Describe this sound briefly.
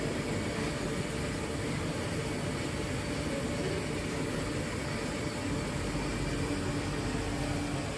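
Sodick A535 wire EDM machine running: a steady hiss of dielectric water flushing at the wire guide, with a faint machine hum.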